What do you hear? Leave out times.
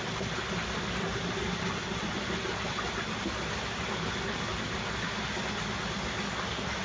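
Steady rush of running water, even throughout, with a faint high whine running through it and a few small clicks.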